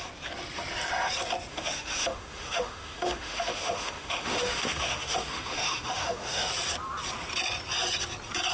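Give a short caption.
A debarking tool scraping bark off a robinia log in quick repeated strokes.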